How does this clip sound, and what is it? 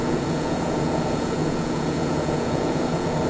Fridge compressor quietly humming.
recorded with zoom h4n unprocessed
ambient, appliance, background, compressor, fridge, hum, kitchen, noise, refrigerator